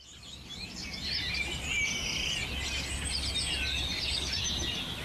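Outdoor ambience of small birds chirping and twittering, many short calls overlapping, fading in over the first second or so above a faint low steady hum.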